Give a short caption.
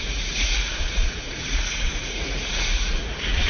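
Wind buffeting the microphone and water spray hissing as a kiteboard planes fast across choppy water, with occasional sharp knocks from the board hitting the chop.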